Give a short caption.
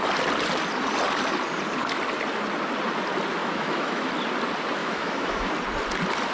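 Shallow rocky stream running steadily over stones, a continuous rushing of water.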